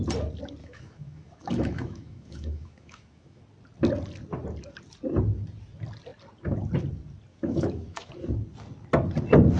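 Wet fishing net being hauled over the side of a small boat: irregular splashing and sloshing of water, with a few knocks, in bursts every second or two and busiest near the end.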